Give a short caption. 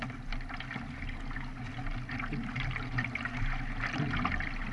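K1 racing kayak under way: paddle blades dipping and splashing stroke after stroke, with water rushing along the hull, over a steady low rumble.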